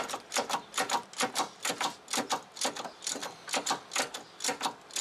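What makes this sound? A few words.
ratchet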